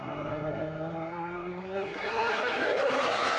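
1995 Ferrari 412 T2 Formula One car's 3.0-litre V12 engine accelerating toward the listener, its note rising steadily in pitch and growing much louder in the second half.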